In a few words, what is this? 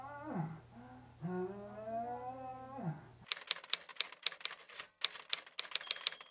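moaning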